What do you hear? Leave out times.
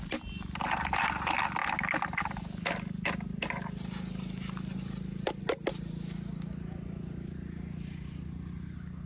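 Sharp clicks and knocks from a wooden toy truck model being handled.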